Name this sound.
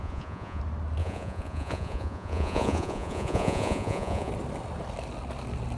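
skateboard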